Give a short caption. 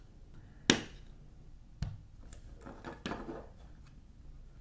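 LEGO bricks being pressed and snapped together by hand, each join a sharp plastic click.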